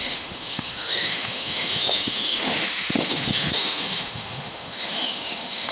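Electric motors and gear trains of radio-controlled Clod Buster monster trucks whining, the pitch rising and falling repeatedly as the drivers work the throttle.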